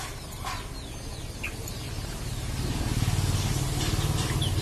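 Outdoor rural ambience: a low rumble that grows louder about halfway through, with a few faint bird chirps.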